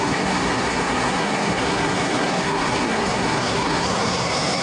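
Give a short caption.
Ferry engine room with a GE 7FDM12 diesel main engine running: a loud steady mechanical din with a held high whine.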